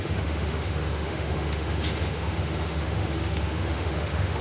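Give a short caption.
Rohu fish curry bubbling and sizzling in a steel kadhai on the stove: a steady rain-like hiss over a constant low rumble, with a ladle stirring and a few light clicks against the pan.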